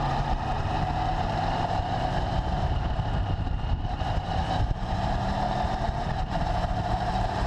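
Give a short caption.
Motorcycle engine running at road speed, heard through a low-mounted action camera, its pitch rising and falling with the throttle under steady wind rush and road noise.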